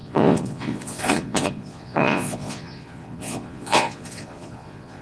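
Wooden timber knocking against a wooden workbench as it is handled: three sharp knocks spaced under two seconds apart, the middle one loudest, with lighter taps and clicks between.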